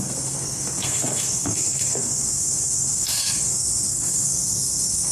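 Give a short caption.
Pistol-grip air tire inflator with a dial gauge letting compressed air into a flat snow thrower tire in four short hissing bursts.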